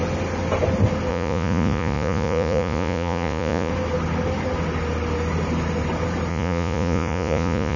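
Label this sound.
excavator engine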